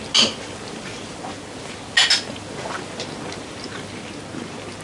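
A cat grooming itself, licking its fur close up: a short sharp rasp about a third of a second in, a quick double one about two seconds later, and faint soft licking ticks in between.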